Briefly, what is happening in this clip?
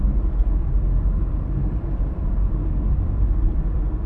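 A car driving, with a steady low rumble from the road and engine.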